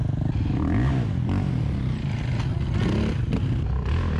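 Enduro dirt-bike engines running and revving, the pitch rising and falling a couple of times, with a few sharp clicks.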